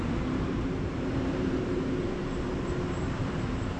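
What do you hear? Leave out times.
Steady rumble of a moving vehicle, with a low hum from its engine or motor.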